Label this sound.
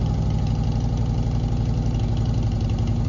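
motorcycle engine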